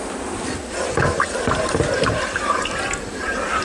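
Wooden spoon stirring liquid in a nonstick pot, with light knocks of the spoon against the pan, the two plainest a little past one second and about half a second later.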